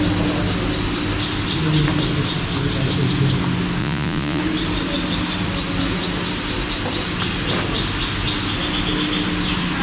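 High-pitched chirping in rapid trills, coming in repeated phrases a few seconds long, with one falling whistle near the end, over a steady low hum.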